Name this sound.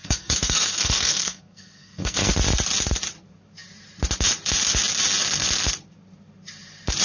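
welder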